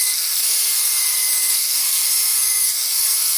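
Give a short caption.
Small metal lathe running with a steady whine that wavers slightly in pitch, a dumbbell part spinning in its chuck.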